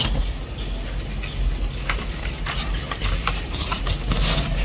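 Steady background noise: a constant thin high-pitched whine over a low hum, with a few faint clicks and rustles scattered through.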